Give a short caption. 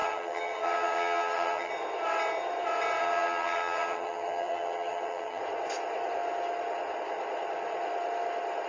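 Diesel switcher sounds from the DCC sound decoder of an Athearn Genesis MP15 model locomotive, played through a Scale Sound Systems replacement speaker.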